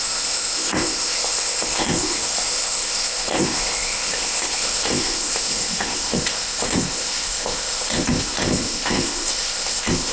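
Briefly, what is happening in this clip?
Chopped onions and garlic sizzling in a stainless steel frying pan as red pepper paste is stirred in. A utensil clicks and scrapes against the pan at irregular intervals over a steady sizzle.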